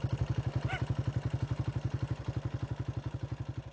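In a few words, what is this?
ATV engine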